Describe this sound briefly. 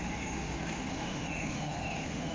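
Outdoor ambience: a steady low rumble with a continuous high-pitched whine and a few faint, short bird-like chirps.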